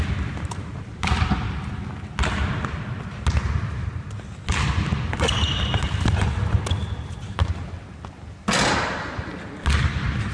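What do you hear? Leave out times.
Basketball bouncing on a hardwood court in irregular dribbles, each bounce echoing in the large empty arena.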